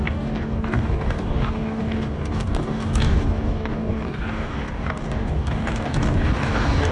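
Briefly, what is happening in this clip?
Footsteps crunching on gravel over a steady low hum.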